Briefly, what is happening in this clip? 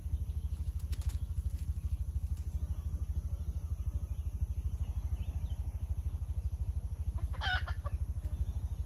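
Junglefowl calling.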